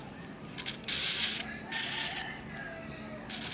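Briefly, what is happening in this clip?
Aerosol can of hair-removal foam spurting foam in a series of short hissing bursts.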